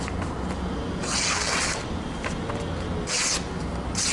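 Freshly sharpened CPM Rex121 knife slicing curved cuts through newspaper: three short, soft hissing swishes of paper parting, the longest about a second in. The easy, clean cutting is a sign of a razor-sharp edge.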